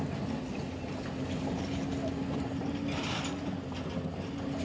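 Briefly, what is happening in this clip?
Diesel engines of a Hyundai tracked excavator and a dump truck running steadily, with frequent metallic clanks and clattering of broken rock as the excavator digs and loads stone.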